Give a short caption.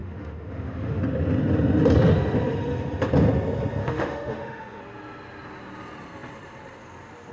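Refuse lorry's hydraulic bin lift tipping a wheelie bin: a mechanical whine that rises and falls.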